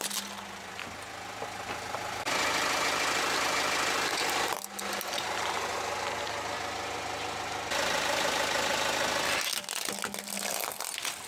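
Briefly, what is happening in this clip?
Plastic toys cracking and crunching as a slowly rolling car tyre crushes them, in about six separate bursts of sharp snaps, with the car's engine running at low speed between them.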